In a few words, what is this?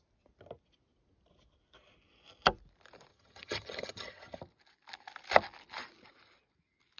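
knife chopping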